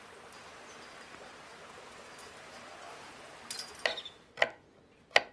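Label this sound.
knife chopping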